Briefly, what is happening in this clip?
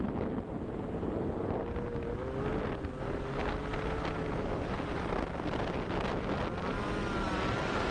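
Yamaha snowmobile engine running under way.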